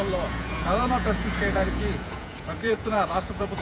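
A man talking over a bus engine idling, a low steady hum that stops about halfway through.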